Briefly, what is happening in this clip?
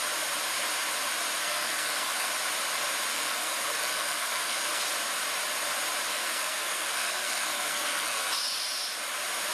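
Thermwood C70 five-axis CNC router running, a steady hiss and whir with a faint high whine, as its spindle head moves.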